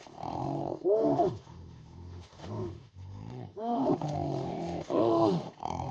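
Wild animal calls from spotted hyenas mobbing a hippopotamus: about five loud calls, each rising and falling in pitch over less than half a second, with steadier drawn-out moaning calls between them.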